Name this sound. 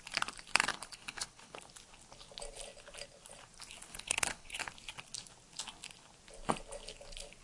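dog chewing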